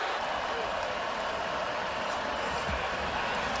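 Stadium crowd noise: a large crowd's steady din of many voices, even in level throughout.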